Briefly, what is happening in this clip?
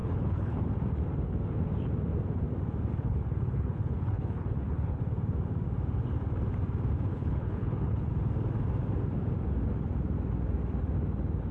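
Motorcycle engine running steadily at cruising speed, with wind and road noise over it.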